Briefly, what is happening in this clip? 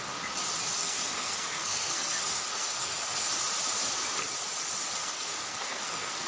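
Steady heavy rain, a dense even hiss.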